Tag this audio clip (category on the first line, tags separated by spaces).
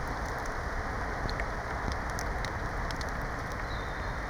Soundscapes > Nature
meadow natural-soundscape phenological-recording soundscape